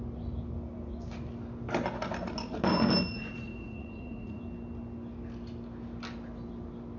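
Quick metallic clicking about one and a half seconds in, then a louder clatter of metal with a short high ringing, from hand tools and parts being handled under the hood while a new coolant bypass valve is fitted. A steady low hum runs underneath.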